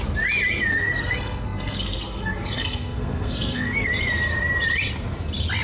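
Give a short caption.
Lutino cockatiel whistling about eight calls, each a short warbling rise that levels off into a held whistle.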